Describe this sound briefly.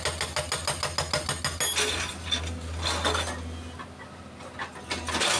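Hydraulic rock breaker on a tracked excavator hammering a boulder in rapid, even blows, a hard metallic clatter over the diesel engine's steady low running.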